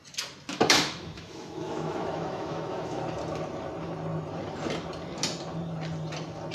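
A sharp metal clank about a second in, then a steady hum and rush of a blacksmith's forge running, with a few light metal clinks, as the steel rod is reheated.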